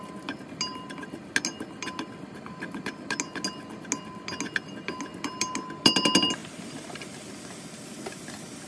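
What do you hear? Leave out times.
A wooden spoon stirring and tapping against a stainless steel pan as vegetables stir-fry in oil.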